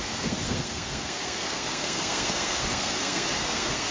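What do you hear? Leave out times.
Wide waterfall pouring over a rock ledge into a plunge pool: a steady, even noise of falling water.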